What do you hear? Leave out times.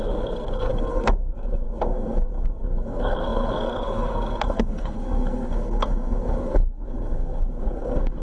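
Wind rushing over the microphone of a camera riding on a moving bicycle, with the tyres rolling steadily on smooth asphalt. A few sharp clicks or rattles come through now and then.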